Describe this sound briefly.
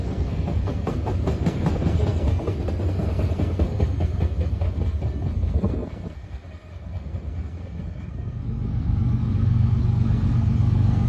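Freight train passing close by, its cars rolling past with a continuous rumble and rapid clacking of wheels over the rail joints.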